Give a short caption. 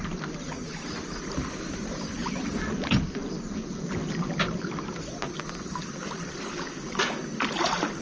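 Water splashing and sloshing in four short bursts over a steady low background hum.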